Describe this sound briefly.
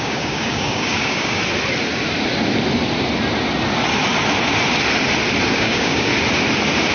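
Surf from a rough sea breaking and washing up a sandy beach.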